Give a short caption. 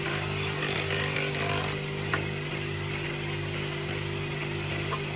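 Electric jointer (surface planer) running steadily as a wooden board is fed across its cutterhead.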